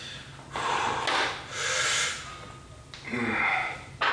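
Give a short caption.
A person breathing hard from exertion.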